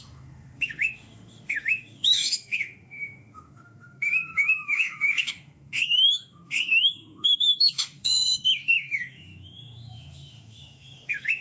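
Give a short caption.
Oriental magpie-robin (kacer) singing in loud, rapid phrases of whistled and harsh, downward-sweeping notes, broken by short pauses.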